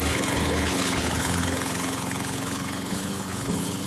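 Small gasoline engine of an Evatech Goat 22T hybrid remote-controlled tracked slope mower running steadily, growing gradually quieter as the mower drives away.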